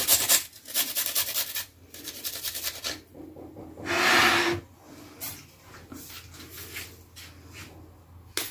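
Garlic cloves being grated on a metal flat hand grater: quick rasping strokes, with a louder scraping rush about halfway through and a few sharp knocks near the end.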